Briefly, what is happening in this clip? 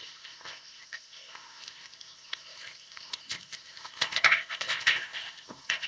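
Small fish being picked out of a wet net and dropped into a metal bowl of water: light dripping and net rustling.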